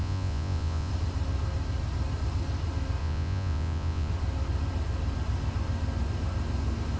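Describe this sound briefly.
Amtrak GE Genesis diesel locomotive idling while stopped: a steady low engine drone with a few constant hum tones above it.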